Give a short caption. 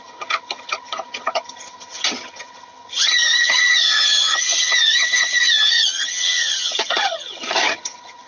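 Wooden hive-cover parts knocked and handled on a workbench.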